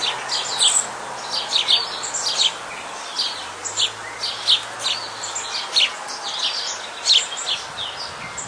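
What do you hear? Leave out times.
Small songbirds chirping busily, a steady run of short, high chirps and twitters.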